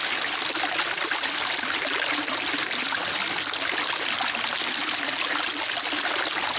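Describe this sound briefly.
Shallow rocky stream flowing over and between boulders: a steady rush and splash of running water.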